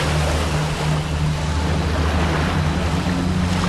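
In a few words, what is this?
waves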